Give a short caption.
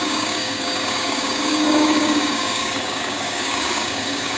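Wood lathe running steadily, with a turning tool working the spinning wooden bowl.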